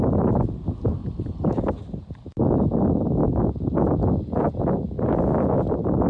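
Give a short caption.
Wind buffeting the microphone in uneven gusts, a low rumbling rush that surges and dips.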